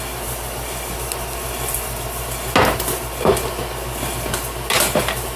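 A few sharp clicks and light knocks, starting about three seconds in and again near the end, as small wooden marquetry pieces are handled and set down on a scroll saw's metal table, over a low steady hum.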